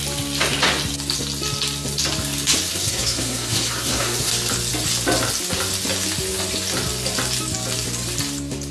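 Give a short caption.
Sliced red onion hitting hot cooking oil in a nonstick frying pan and frying with a steady sizzle.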